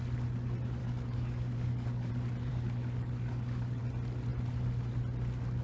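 Boat engine running at a steady speed with an even low hum, over the rush and splash of water along the hull as the boat moves across the reservoir.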